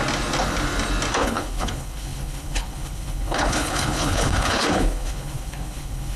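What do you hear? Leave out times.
Marantz CD-40 CD player's motorised disc tray whirring and rattling as it slides out.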